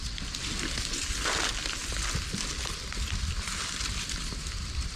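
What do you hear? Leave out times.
Dry leaf litter and grass crackling and rustling under gloved hands picking wild mushrooms.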